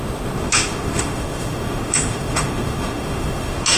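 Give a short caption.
Close-miked chewing of seafood: a handful of short, scattered wet mouth clicks and smacks.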